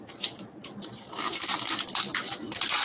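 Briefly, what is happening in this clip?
Trading card pack being handled and torn open.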